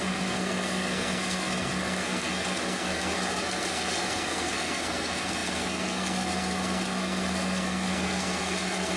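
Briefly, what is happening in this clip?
Braud SB53 grape harvester's diesel engine running steadily as the machine harvests along a vine row, a constant droning hum.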